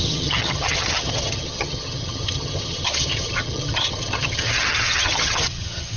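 Plastic coating on a paperclip crackling and popping as it melts and bubbles under a torch flame, over a low steady rumble. A denser burst of crackling comes about four and a half seconds in.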